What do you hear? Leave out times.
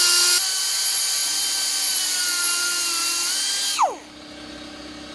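Pneumatic straight die grinder with an abrasive stone point whining at high speed as it grinds a steel grate.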